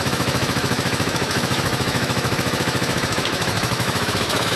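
Honda ATC 200ES three-wheeler's single-cylinder four-stroke engine idling steadily with an even exhaust beat, warming up after a choked start.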